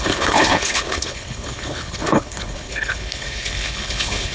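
Wood cooking fire crackling, with scattered sharp clicks and pops bunched near the start and one louder knock about two seconds in.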